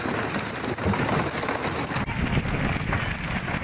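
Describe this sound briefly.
Steady noisy hiss and rumble of wind and sea water aboard a fishing boat at sea, with no clear single event.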